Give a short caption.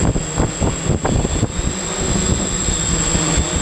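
Octocopter's electric motors and propellers whirring steadily, heard from the camera on its own frame, with a constant high whine over an uneven low rumble.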